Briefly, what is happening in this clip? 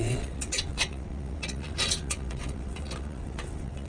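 A steel combination wrench clinking against the bolts of a stainless exhaust pipe flange as the bolts are worked loose, in scattered clusters of short metallic clicks, over a steady low hum.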